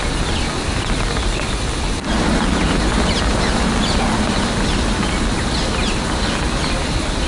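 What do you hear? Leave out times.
Rural outdoor ambience: small birds chirping over a steady low rumble.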